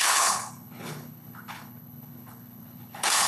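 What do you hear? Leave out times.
VFC FN FNC gas blowback airsoft rifle firing three single shots.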